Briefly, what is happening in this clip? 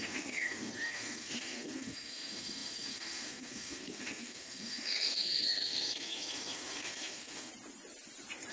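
Outdoor ambience: birds chirping and calling again and again over a steady high hiss.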